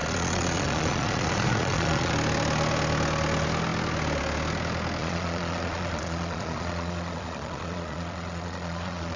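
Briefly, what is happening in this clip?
Mahindra 585 DI tractor's diesel engine running steadily.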